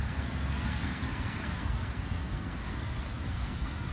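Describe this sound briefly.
City street traffic.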